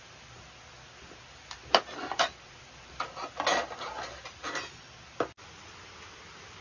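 A knife working a whole trout on a wooden cutting board: a string of sharp knocks and scrapes of the blade against the board, from about one and a half seconds in until nearly five and a half seconds in.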